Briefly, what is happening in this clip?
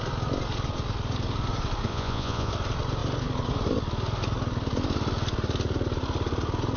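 Dirt bike engine running steadily while the bike is ridden along a rough dirt trail, heard from a camera on the bike. Knocks and rattles from the trail break in now and then.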